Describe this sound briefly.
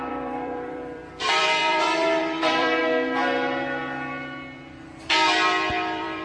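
A full-circle-swung peal of five church bells tuned in B, ringing a solemn concerto that calls the faithful to Mass.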